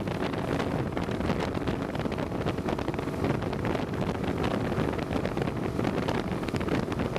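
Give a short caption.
Steady wind noise buffeting the microphone over the running of a small boat's motor as the aluminium boat moves along.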